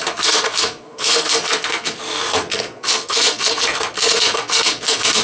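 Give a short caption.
A 1968 Sears Electric 12, a rebadged Smith-Corona electric typewriter, being typed on at a fast, steady pace: a dense run of sharp key and typebar strikes with a few brief pauses, over the steady hum of its running motor.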